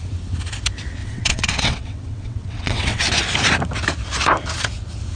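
Paper rustling as the page of a picture book is turned, a short rustle about a second in and a longer one from about two and a half seconds in.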